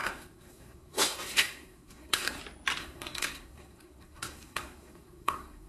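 Plastic clicks and knocks as a battery pack is pushed into the back compartment of an Eachine LCD5800D FPV monitor and the plastic battery cover is pressed on and snapped shut: a string of irregular sharp clicks, the loudest in a cluster about a second in.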